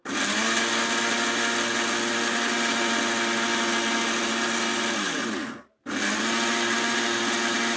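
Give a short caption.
Havells 800-watt mixer grinder running at full speed, grinding dry turmeric pieces into powder in its small steel jar.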